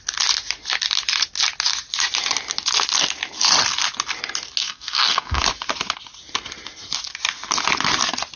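Foil wrapper of a 2023 Topps Heritage baseball card hobby pack being torn open and pulled apart by hand, crinkling and crackling unevenly for about nine seconds, then stopping abruptly.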